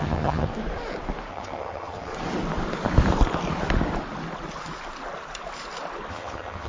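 River current flowing steadily: a faint, even rush of water, with a few small ticks.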